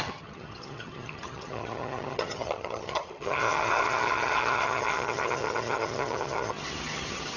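A Keurig single-serve coffee maker brewing into a mug: the brewer hums and coffee streams in, getting louder about three and a half seconds in. Near the end comes a short hiss of aerosol cooking spray onto a frying pan.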